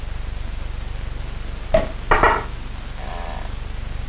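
Metal parts of the scattering apparatus being handled, most likely as the gold foil holder is taken out of the chamber: one sharp metallic knock about two seconds in, then two more close together, followed by a brief ringing.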